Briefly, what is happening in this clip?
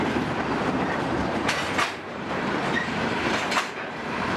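Loaded steel slab cars of a freight train rolling past close by: a steady rumble and clatter of steel wheels over the rails, with a few sharp knocks.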